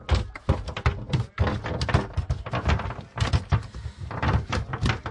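Rapid, irregular knocks and thumps against an aluminium boat's checker-plate deck and fittings, as gloved hands handle gear and a freshly caught fish on the floor.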